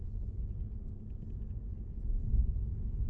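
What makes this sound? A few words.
car interior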